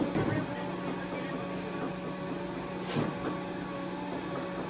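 Steady machine hum of commercial kitchen equipment, with a short clatter just after the start and one sharp knock about three seconds in.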